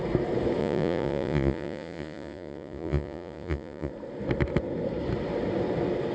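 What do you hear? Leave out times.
Sea surf washing over a camera at the waterline as its microphone dips under the water: muffled sloshing water.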